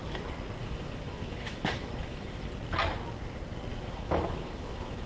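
Three short knocks and clunks about a second apart as parts of a drum sander are handled and fitted during assembly; the first knock is the sharpest.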